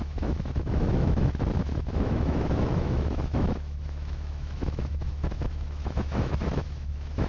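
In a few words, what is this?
wind noise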